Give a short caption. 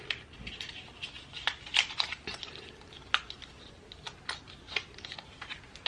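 A small cardboard lip-oil box being picked and torn open by hand with long fingernails: scattered sharp clicks, crinkles and small tearing sounds.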